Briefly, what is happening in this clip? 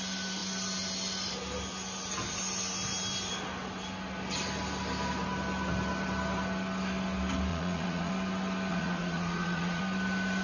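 SHINX CNC router starting up.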